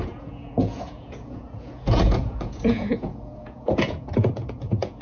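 Tarot cards being handled on a glass-topped table: a string of sharp taps and knocks, with a duller thump about one and a half seconds in.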